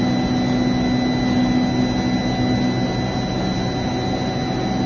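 Z-axis stepper motor of a DIY Arduino CNC machine running a homing move, lowering the bit slowly toward a copper PCB probe plate until the bit touches it. It makes a steady hum with a few held tones, the lowest of them fading about three seconds in.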